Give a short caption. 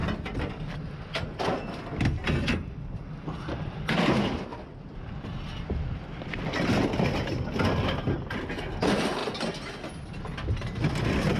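Scrap metal being pulled off a pickup truck and thrown onto a scrap pile: a long run of sharp metal clanks and clatters, one after another, over a steady low rumble.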